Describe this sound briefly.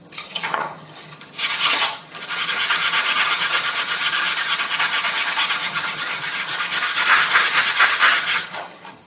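A black walnut tool handle being hand-sanded by rubbing it back and forth on a sheet of fine-grit sandpaper on a wooden bench.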